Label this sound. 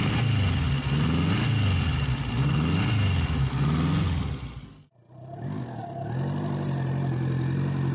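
motorcycle engine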